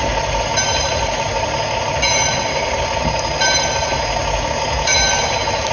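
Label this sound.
locomotive bell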